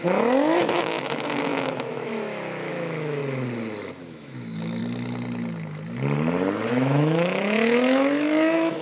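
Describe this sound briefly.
Audi 2.7-litre twin-turbo V6 accelerating through the gears, its pitch climbing and dropping back at each shift.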